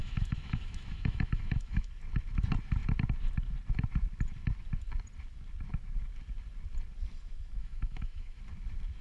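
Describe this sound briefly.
Mountain bike rolling fast over rough, rocky ground: a constant clatter of irregular knocks and rattles from the bike over a steady low rumble from the tyres.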